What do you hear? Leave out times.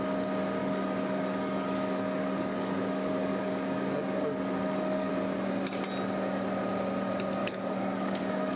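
Putzmeister 49-5 concrete pump truck running at a steady speed: a loud, constant mechanical drone with a steady hum from its engine and hydraulic pump.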